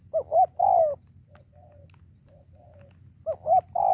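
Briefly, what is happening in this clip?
Spotted dove cooing, a decoy bird with a high-pitched call.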